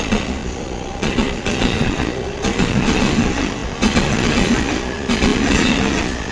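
A JR East E257 series electric train standing at a station platform, its onboard equipment giving a steady low hum and rumble, with scattered short knocks. A steady tone starts near the end.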